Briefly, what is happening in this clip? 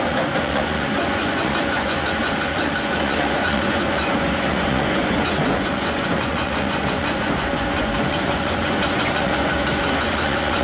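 Heavy diesel earthmoving machinery running steadily, a constant engine drone with a steady whine over it.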